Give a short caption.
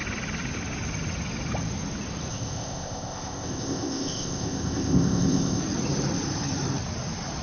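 Steady high-pitched chorus of insects, with a faint low rumble that swells and fades now and then.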